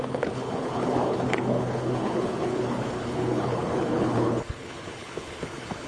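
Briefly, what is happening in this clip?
Several people running through dry leaf litter.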